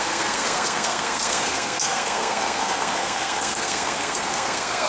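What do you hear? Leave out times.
Steady thunderstorm rain, an even hiss, with a few sharp ticks of drops striking close by.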